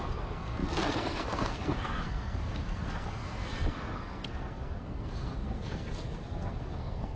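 Steady rush of water pouring through the open spillway gates, mixed with wind buffeting the microphone, with a few short handling clicks.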